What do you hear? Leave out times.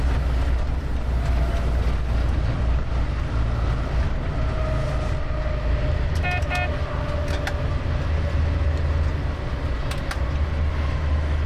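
Diesel locomotive running under way, heard from its cab: a steady low engine drone with wheel and rail noise.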